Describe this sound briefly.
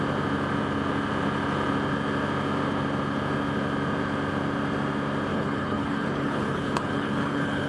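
Rotax 912 flat-four engine and propeller of a BushCaddy R-80 ultralight floatplane running at a steady drone in flight, heard from inside the cockpit.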